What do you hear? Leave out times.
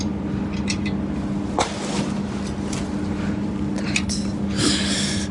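Clothes hangers clicking and knocking against a metal rack rail as dresses are handled and pushed along.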